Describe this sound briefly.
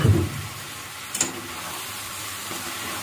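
Chicken pieces in spiced yogurt masala sizzling in a metal kadhai on the stove, stirred with a perforated metal spatula.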